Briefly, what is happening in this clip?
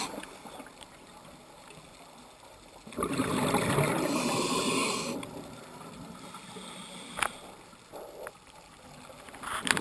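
Scuba breathing through a demand regulator underwater, with exhaled air bubbling out.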